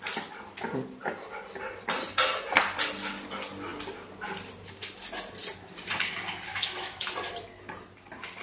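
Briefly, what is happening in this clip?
A dog eating dry food from a stainless steel bowl: irregular crunching and chewing.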